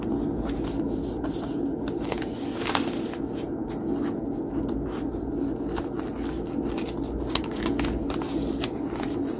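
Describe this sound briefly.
Pages of a handmade junk journal being turned and handled: paper rustling and crinkling, with scattered small taps and ticks, over a steady low hum.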